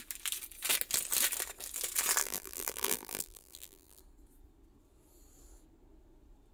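Pokémon booster pack wrapper crinkling and tearing as it is ripped open by hand, lasting about three and a half seconds. After that only a few faint rustles of the cards being handled.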